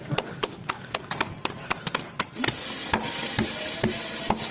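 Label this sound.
knife chopping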